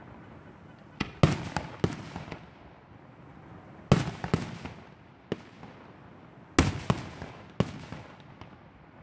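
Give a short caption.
Aerial fireworks shells bursting in an irregular series of sharp bangs, often two or three in quick succession, each trailing off in an echo.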